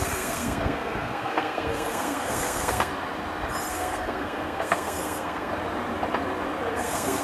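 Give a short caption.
JR Shikoku 1000 series diesel railcar running away along the track, a steady rumble of engine and wheels. Brief high-pitched wheel squeals come and go several times, with a few sharp clacks over the rails.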